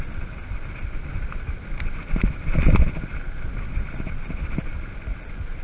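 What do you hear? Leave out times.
Mountain bike ridden over a bumpy dirt singletrack: tyres rolling on dirt, with the frame and handlebar rattling and knocking over bumps and roots, heard through a handlebar-mounted camera.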